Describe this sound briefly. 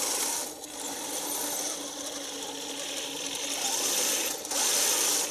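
Heng Long Panther 1/16 RC tank driving, its small electric track motors and gearboxes whining steadily as the tracks churn through snow and leaves. The sound drops out briefly a number of times.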